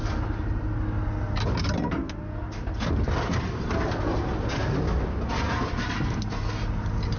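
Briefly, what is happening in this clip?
Scrap metal being unloaded by hand from a pickup bed: irregular clanks and crashes as steel suspension parts and chain-link fencing are thrown onto a pile of old appliances, over a steady engine hum.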